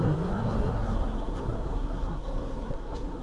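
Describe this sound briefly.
Mercedes-Benz Citaro G articulated city bus running, heard on board: its engine's steady low hum over rumble and road noise.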